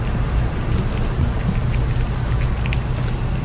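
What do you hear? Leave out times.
A cat chewing wet food from a bowl: faint, irregular little clicks and smacks of eating, with a steady high-pitched tone behind.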